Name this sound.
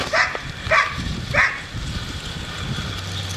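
puppy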